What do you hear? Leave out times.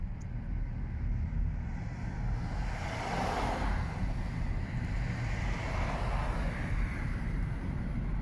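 Steady low rumble of a moving car, road and engine noise.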